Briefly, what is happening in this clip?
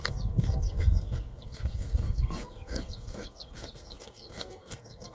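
Knife blade scraping the scales off a whole fish on a wooden log, in quick repeated strokes.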